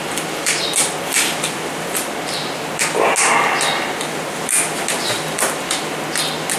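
Scattered small clicks and ticks of a hex (Allen) screwdriver backing an M3 screw out of a plastic 3D-printer extruder block, the parts knocking lightly in the hands, with a brief rustle of handling about three seconds in.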